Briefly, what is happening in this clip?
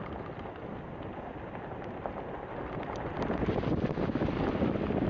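A vehicle's tyres crunching and crackling over the loose gravel and rocks of a rough dirt road, with the vehicle's own running noise underneath.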